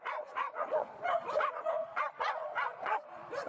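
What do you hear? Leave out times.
A pack of boar-hunting dogs barking and yelping without pause, many voices overlapping.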